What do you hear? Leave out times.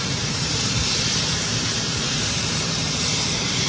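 Bell 430 twin-turboshaft helicopter running on the ground with its main rotor turning. The noise is loud and steady, a high turbine hiss over the low beat of the rotor.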